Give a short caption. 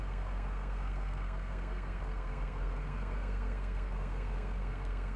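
Ford F-250 pickup's engine running at low revs as the truck crawls closer, growing gradually louder.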